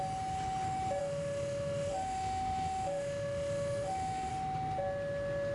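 Level-crossing warning alarm sounding a two-tone signal that alternates between a lower and a higher pitch about once a second. Under it runs the low rumble of a diesel-electric locomotive approaching slowly over the turnouts.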